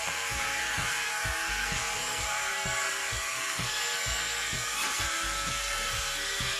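Electric hair clipper with its guard removed, buzzing steadily as it trims the short hairs at the sideburn, around the ear and at the nape.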